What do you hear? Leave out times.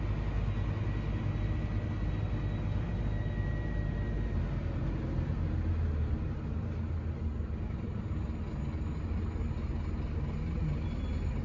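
Scania N310UA bus heard from inside the passenger cabin while moving: the engine and ZF Ecomat automatic gearbox running, with the engine note rising and falling a few times as the bus changes speed.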